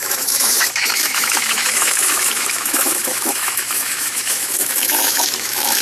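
Water from a garden hose spray nozzle hitting the hard plastic pockets of a vertical planter tier, rinsing out soil residue. The spray starts just after the beginning and keeps up a steady spattering hiss.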